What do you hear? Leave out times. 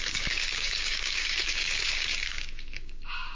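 A cocktail shaker being shaken hard and fast, ice rattling against the metal in a steady, rapid rattle.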